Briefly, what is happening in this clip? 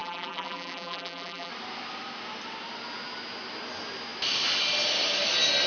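Large circular crosscut saw cutting through a timber plank.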